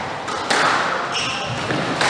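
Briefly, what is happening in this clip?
A squash rally.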